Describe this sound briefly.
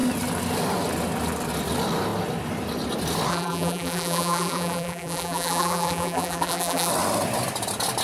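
Pro street V8 engines idling and revving in short throttle blips as the cars pull past, among them a supercharged 1970 Camaro with its blower sticking up through the hood.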